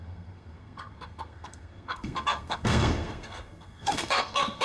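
Rooster clucking in short, repeated notes, sparse at first and louder and quicker near the end, with one thud a little under three seconds in.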